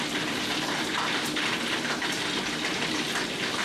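Hot deep-frying oil sizzling steadily, a dense patter of small crackling pops.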